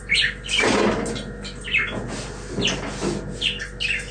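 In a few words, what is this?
bird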